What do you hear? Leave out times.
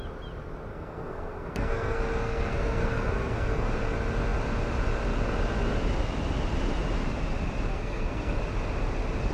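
Yamaha NMAX scooter cruising at about 60–70 km/h on a wet road: wind rushing over the rider's microphone, over the steady drone of its single-cylinder engine and tyre noise.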